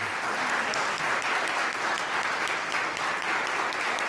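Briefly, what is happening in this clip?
Audience applauding.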